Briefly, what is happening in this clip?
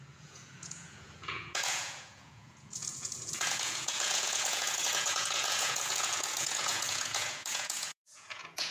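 Many small balls rolling and clattering together down a grooved wooden (fibreboard) marble track.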